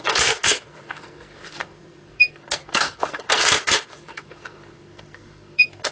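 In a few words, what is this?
dart blaster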